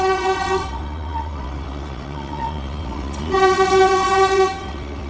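Darjeeling Himalayan Railway toy train sounding its horn: a held blast that stops about a second in, then a second blast of just over a second a little past the middle. A steady low rumble of the train running lies underneath.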